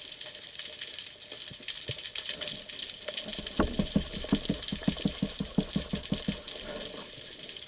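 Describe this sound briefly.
Underwater sound picked up through a camera's waterproof housing during a dive.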